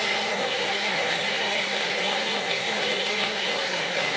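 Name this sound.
blender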